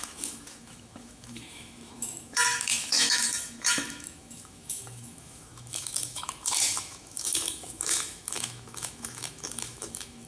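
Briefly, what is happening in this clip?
Large cooked prawn being pulled apart by hand, its shell cracking and tearing, mixed with wet chewing and crunching: irregular clusters of short crackles and snaps.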